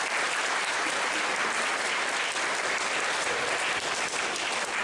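Audience applauding, a dense, steady mass of hand claps.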